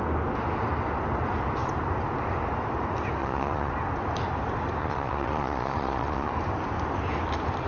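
Steady hum of distant road traffic, with a few faint, short, high chirps from small birds scattered through it.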